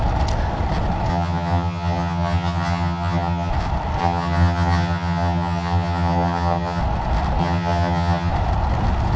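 Steady rush of wind on the microphone and tyre noise from a bicycle rolling along a trail at speed.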